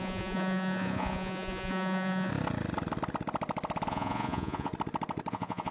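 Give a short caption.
Small single-cylinder four-stroke motorcycle engine of the C90 type running without its muffler, a rapid popping rattle coming from the open exhaust.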